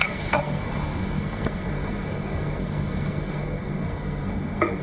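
A steady low mechanical hum, with a few short clinks of a utensil against a stainless steel pot about half a second in and again near the end.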